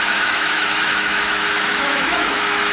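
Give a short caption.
Flatbed CNC cutting table running with its head working over a sheet of Boardex board: steady, even machine noise with a constant hum.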